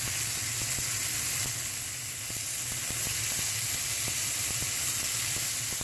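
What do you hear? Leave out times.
Scallops coated in olive oil sizzling steadily as they sear in a hot frying pan, with light crackles of spattering fat.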